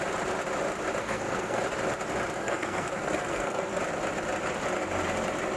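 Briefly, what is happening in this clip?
KD 100 rice milling machine with an added rice-bran sieve running steadily, belt-driven by a small engine while it mills.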